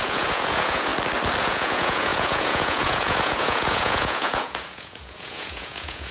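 A string of firecrackers going off in a rapid, dense crackle of pops. It thins out about four seconds in, leaving scattered pops.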